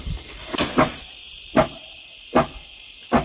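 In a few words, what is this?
chopping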